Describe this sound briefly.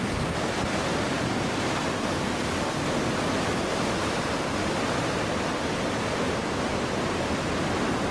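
Ocean surf breaking and washing onto a sandy beach, a steady loud rush of waves with wind buffeting the microphone.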